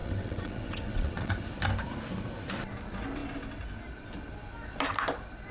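Kitchen handling noises: a pull-out spice-rack drawer on metal runners and the bottles in it knocking as one is taken out, with a few sharp clicks and a louder rattle near the end over a steady hum.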